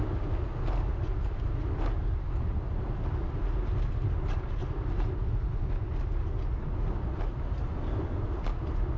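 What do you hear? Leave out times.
Wind rushing over the microphone while riding a bicycle, with the steady rumble of the tyres rolling across the bridge deck and scattered sharp clicks.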